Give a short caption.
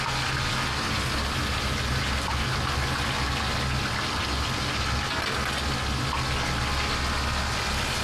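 Mapo tofu sauce simmering and sizzling in a wok over a gas wok burner, with the burner's steady low hum underneath.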